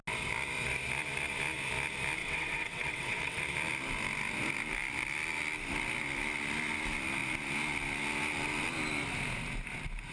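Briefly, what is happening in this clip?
Race quad engines, 450 cc single-cylinder four-strokes, heard from onboard.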